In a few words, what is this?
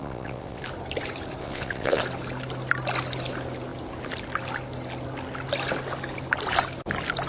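kayak paddle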